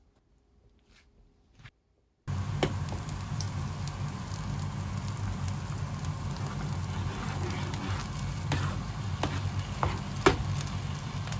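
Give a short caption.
A few faint clinks of a spoon in a small bowl of potato-starch slurry.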